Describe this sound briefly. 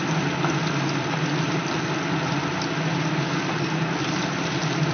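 Beaten eggs sizzling as they fry in hot oil in a nonstick wok, stirred and scraped with a wooden spatula, with a steady low hum underneath.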